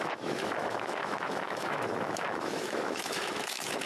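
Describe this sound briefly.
Wind rushing over the microphone of a camera on a moving bicycle, a dense steady noise broken by frequent sharp crackles.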